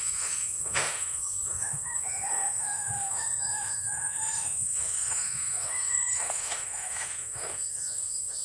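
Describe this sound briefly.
Roosters crowing several times, over a steady high-pitched buzz of insects.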